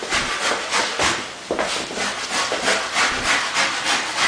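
Samoyed puppy making repeated rough scraping sounds, sparse at first and then about three or four a second.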